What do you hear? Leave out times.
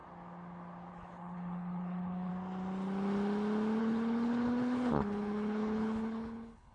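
Audi SQ5's V6 engine accelerating hard.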